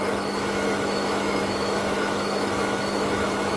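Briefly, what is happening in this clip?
Hisense front-loading washing machine in its spin cycle.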